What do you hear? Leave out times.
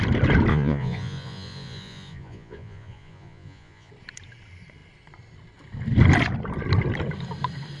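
Scuba diver breathing underwater through a regulator.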